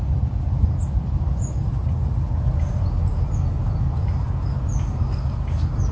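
Steady low wind rumble on the microphone, with faint, short high-pitched chirps of small birds scattered through it.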